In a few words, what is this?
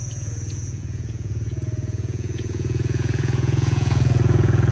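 engine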